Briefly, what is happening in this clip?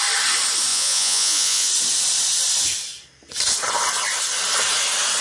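Plasma cutter torch cutting steel plate.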